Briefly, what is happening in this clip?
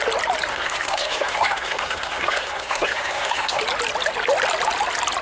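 A small stream of water pouring from a spout into a koi pond, a steady trickling splash with a dense patter of droplets.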